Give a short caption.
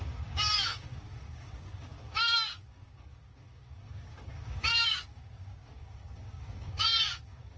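Deer fawn bleating.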